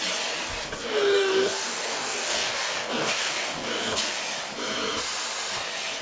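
Dyson vacuum cleaner running with suction through its hose nozzle as it is drawn over a long-haired cat's fur, the hiss of the airflow shifting in tone as the nozzle moves. A short low tone sounds about one and a half seconds in.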